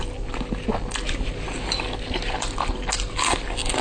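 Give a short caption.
Chewing and biting boiled dumplings filled with pickled cabbage, with many small mouth clicks and smacks throughout. A faint steady hum sits underneath.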